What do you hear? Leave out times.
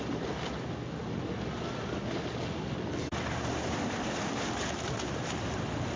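Boat engine running with a steady low hum over water and wind noise on the microphone.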